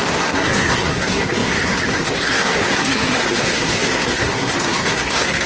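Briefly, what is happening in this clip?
Aluminum can crusher running steadily, with loose aluminum cans clattering as they tumble off the conveyor into its steel hopper.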